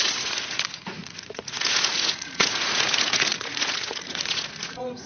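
Plastic wrapping on packaged bed pillows crinkling in several surges as it is handled and squeezed, with a sharp click about halfway through.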